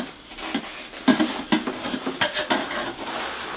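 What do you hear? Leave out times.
Irregular clattering and knocking of hard objects being handled, a dozen or so sharp clacks with duller thuds among them.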